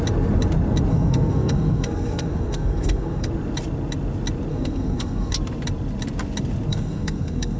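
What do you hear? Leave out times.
Inside a moving car: steady engine and road rumble.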